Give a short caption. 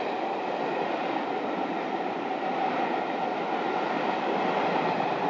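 Steam locomotive 35028 Clan Line, a rebuilt Merchant Navy class Pacific, passing at speed with a train of Pullman coaches.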